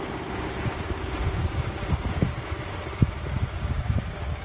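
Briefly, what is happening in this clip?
Hydraulic power pack engine running steadily at idle, a constant hum with a held tone, with a few sharp knocks along the way.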